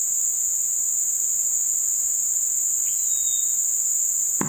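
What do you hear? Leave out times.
Steady, shrill chorus of insects in the riverside woods.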